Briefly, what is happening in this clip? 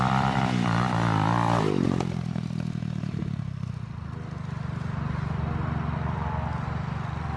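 200cc pit bike engine, running on a freshly fitted new cylinder, revving up and down as it is ridden.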